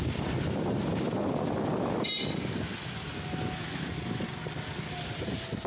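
Motorcycle riding along a lane with wind rushing over the microphone. About two seconds in there is one short horn beep, and after it the rush grows quieter.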